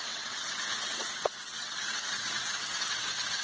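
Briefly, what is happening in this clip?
Ferrorama toy D-51 locomotives running on plastic track: a steady whirring hiss of small electric motors and gearing.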